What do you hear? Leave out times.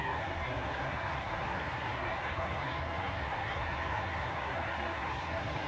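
KTR8000 diesel railcar idling while standing at the platform: a steady low engine rumble with a constant hum over it.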